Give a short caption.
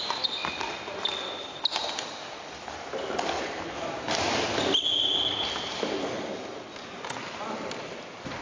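Indoor floor-hockey play in a reverberant sports hall: sneakers squeak sharply on the floor, sticks click against the ball, and players' voices call out in the background.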